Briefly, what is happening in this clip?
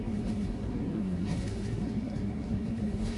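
Scania OmniLink city bus heard from inside the passenger saloon on the move: a steady engine drone and road rumble whose pitch shifts a couple of times.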